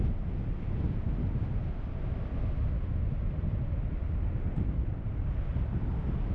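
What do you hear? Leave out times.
Wind buffeting an action camera's microphone on a bicycle coasting downhill: a steady, loud low rumble.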